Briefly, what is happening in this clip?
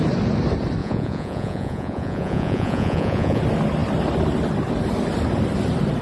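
Wind buffeting the microphone over the wash of sea water, as from a small boat out on open water. A steady low rumble runs underneath.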